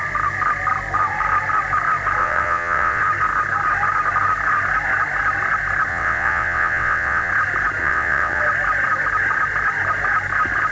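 Night-time chorus of frogs and insects: a steady pulsing chirr, about six pulses a second, with scattered short calls, over a faint low hum.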